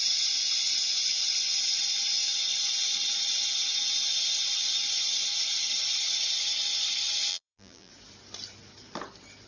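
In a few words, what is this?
vacuum pump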